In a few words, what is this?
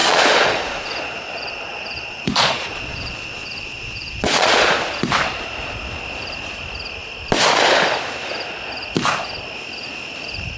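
fireworks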